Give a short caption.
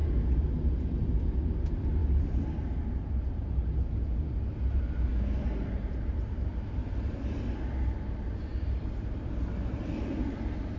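Car driving, its engine and tyre noise heard inside the cabin as a steady low rumble.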